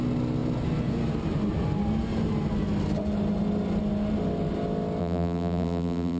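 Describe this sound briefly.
Opel Manta rally car's engine at full throttle, heard from inside the cabin, pulling hard through the gears.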